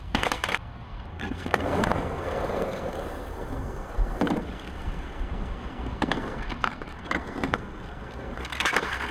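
Skateboard on wet concrete: wheels rolling, broken by repeated sharp slaps and clacks as the deck and wheels hit the ground in kickflip attempts. A voice is heard near the end.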